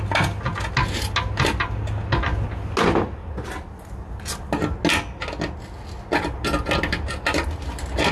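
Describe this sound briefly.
A screwdriver turning the screw that holds a new stainless steel burner tube in a Weber Q 320 gas grill. Irregular metal clicks and clinks of the tool and tube against the grill body, a few sharper knocks among them, over a steady low rumble.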